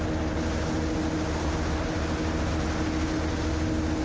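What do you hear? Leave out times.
Float-equipped ultralight gyroplane's engine and propeller running steadily while it taxis on the water, a loud, even drone with a low hum and a couple of held tones.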